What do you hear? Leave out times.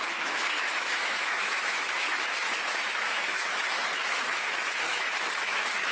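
An audience applauding steadily, a dense sustained clapping that neither swells nor fades.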